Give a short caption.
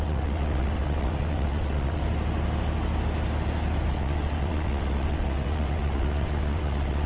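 Semi truck's diesel engine running steadily at a low, even idle.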